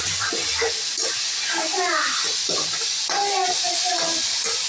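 Spatula scraping and stirring vegetables around a metal kadhai as they stir-fry in hot oil, which sizzles steadily underneath.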